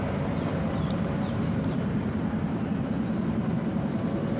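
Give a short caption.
Diesel engine of a stopped State Railway of Thailand train running at a steady idle close by: a loud, even rumble with a constant hum.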